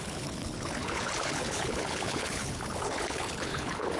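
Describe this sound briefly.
Shallow river water splashing and swishing around wading legs, with the riffle running steadily underneath.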